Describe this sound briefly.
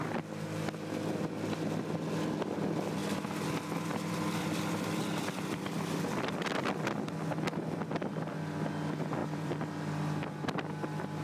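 Snowmobile engine running steadily under load as the machine climbs a snowy slope.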